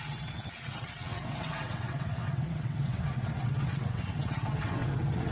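A motor vehicle engine idling with a steady low chugging, over a hiss of street noise.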